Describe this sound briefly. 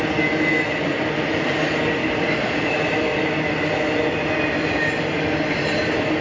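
BNSF freight train rolling past, a steady, continuous run of wheel-on-rail noise from its cars.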